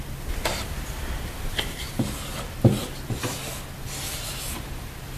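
Round-ended spatula scraping soft clay off a board and pressing it into a plastic printer cartridge: a series of faint scrapes and soft knocks, the loudest about two and a half seconds in.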